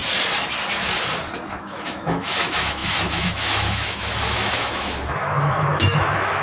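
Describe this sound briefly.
Hand wiping a wooden shelf with a cloth: quick, repeated scrubbing strokes.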